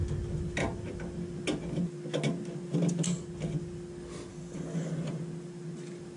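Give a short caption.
Irregular light clicks and taps of wires and plug connectors being handled at a gas furnace's control board, over a steady hum.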